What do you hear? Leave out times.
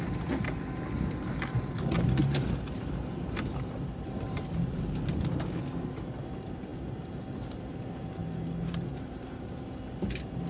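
Isuzu VehiCross crawling along a rocky creek bed, heard from inside the cabin: a steady low engine and drivetrain rumble with frequent sharp knocks, cracks and scrapes as brush and stones strike the body.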